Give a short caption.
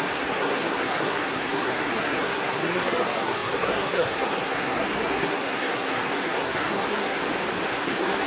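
Shallow river current rushing steadily around the anglers' legs, a continuous even wash of flowing water.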